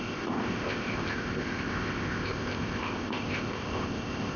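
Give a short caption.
Close-miked chewing and mouth sounds of someone eating, with scattered small clicks and soft crunches.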